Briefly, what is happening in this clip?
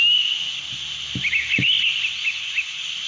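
Nature ambience of many birds chirping and twittering together, laid over the video as a background track.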